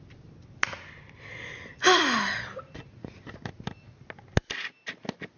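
Mouth sounds of someone eating with her fingers: a click, a loud breathy sound falling in pitch about halfway, then a quick run of wet lip smacks and clicks from chewing and licking her fingers.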